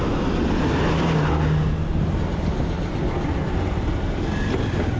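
Motorcycle being ridden: its engine running with a steady drone under road noise.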